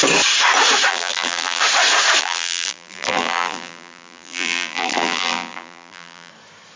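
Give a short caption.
Dishes being washed by hand at a stainless steel kitchen sink: dishes and cutlery clink.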